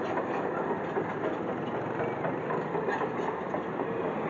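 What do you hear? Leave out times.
Jonyang JY623E crawler excavator travelling on its steel tracks.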